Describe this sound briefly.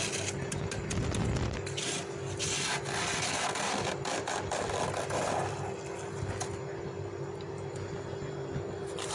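Soft, snowy freezer frost crunching as a metal spoon scrapes into it and scoops it up, in two louder spells of dense crunching with quieter crackles between. A steady low hum runs underneath.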